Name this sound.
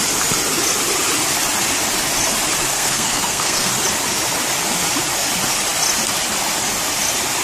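stream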